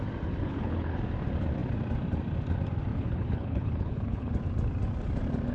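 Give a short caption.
GasGas EC300 TBI two-stroke enduro motorcycle engine running as the bike is ridden, its pitch rising on the throttle and dropping back several times.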